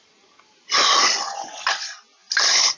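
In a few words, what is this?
headset microphone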